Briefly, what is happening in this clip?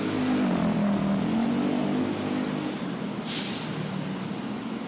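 Heavy street traffic.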